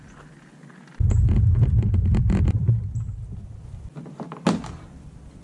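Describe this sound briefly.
Kayak cart wheels rolling over a paved path, a loud low rumble picked up close to the kayak. It fades, stops.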